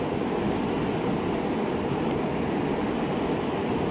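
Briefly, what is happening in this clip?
Steady rush of water pouring out of a concrete dam spillway, with some wind on the microphone.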